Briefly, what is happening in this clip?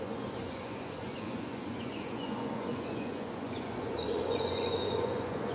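A cricket chirping steadily in an even, high-pitched pulse.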